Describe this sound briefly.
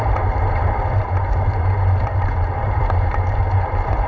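Steady low rumble of wind and road vibration on a handlebar-mounted GoPro as a bicycle rolls along wet pavement, with tyre hiss over it.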